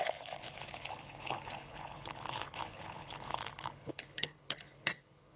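A metal spoon stirring a drink in a glass cup, a swishing, scraping stir for about four seconds, then about five sharp clinks of the spoon against the glass, each ringing briefly.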